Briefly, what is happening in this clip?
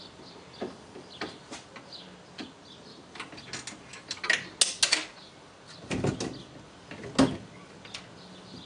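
A screwdriver working the screws that hold a fridge freezer's plastic ice maker in its housing. Scattered clicks and taps.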